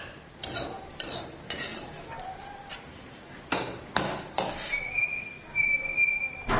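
A cooking utensil clinking and knocking against a pan as food is stirred, in irregular strokes. A short, high ringing tone sounds about two-thirds of the way through, and a heavier knock comes near the end.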